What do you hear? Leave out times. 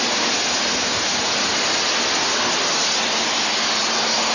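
Case IH super stock diesel pulling tractor's turbocharged engine running on the line, its pitch climbing slowly.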